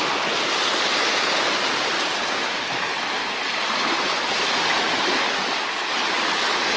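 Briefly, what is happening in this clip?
Baltic Sea surf breaking on a sandy beach.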